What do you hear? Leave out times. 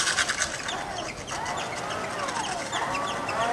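Electric brushless outrunner motor and propeller of a large RC Eindecker model taxiing on pavement, its whine rising and falling in pitch with the throttle a few times.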